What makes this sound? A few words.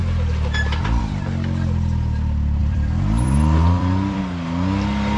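UTV engine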